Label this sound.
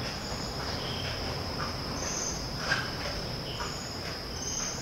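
insect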